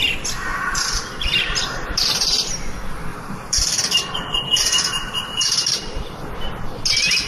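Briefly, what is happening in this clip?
Several birds chirping and calling.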